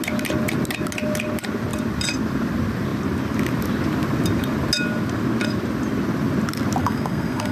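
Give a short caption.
A metal spoon beating thick yogurt and cream in a glass bowl: steady wet churning with frequent sharp clinks of the spoon against the glass.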